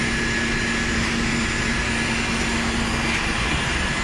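Electric heat gun blowing steadily over tint film on a car's rear windshield, shrinking the film to fit the glass. A low hum in it drops out about three seconds in.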